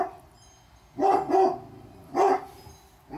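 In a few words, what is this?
dog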